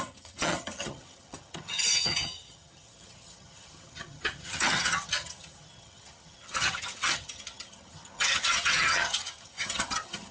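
A pry tool knocking and prying at a steel tractor wheel rim eaten through by calcium chloride rust, giving sharp metal clanks and one ringing clang about one and a half seconds in. Several scraping, crunching bursts follow as the corroded rim section is worked loose from inside the tire.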